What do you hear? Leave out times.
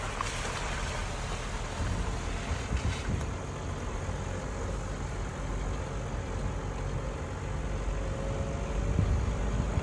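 Vehicle driving on a dirt road.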